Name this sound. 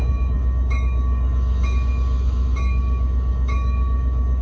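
diesel locomotive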